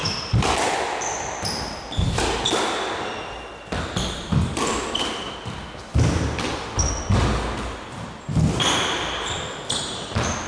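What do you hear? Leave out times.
Squash rally.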